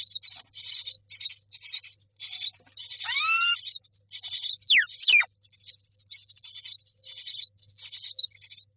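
Common myna nestlings begging for food: a steady stream of short, harsh, hissy chirps, about two a second. A few louder calls slide in pitch through it, one rising about a third of the way in, two quick falling ones about halfway, and another near the end.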